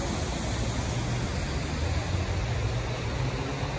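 Steady rushing of a large artificial rock waterfall pouring into a pool, with a low hum that grows stronger near the end.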